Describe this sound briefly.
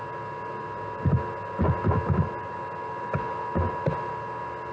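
Computer keyboard keystrokes in short irregular bursts of a few soft taps each, over a steady electrical hum.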